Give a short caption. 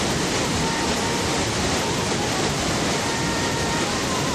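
Waterfall pouring into a rocky pool, with the river rushing over boulders below it: a loud, steady rush of water.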